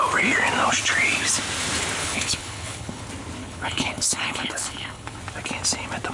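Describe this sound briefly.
Hushed whispering between people.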